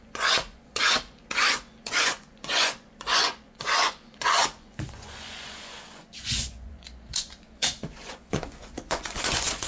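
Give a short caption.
Shrink-wrapped cardboard trading-card hobby boxes rubbing and sliding against one another as they are handled and stacked.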